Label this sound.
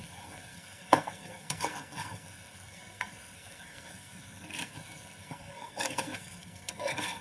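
stirring pan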